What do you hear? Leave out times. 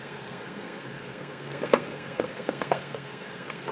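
Irregular clicks, clacks and taps of hard plastic parts and small metal screws being handled and pressed together on a tabletop during assembly of a model kit.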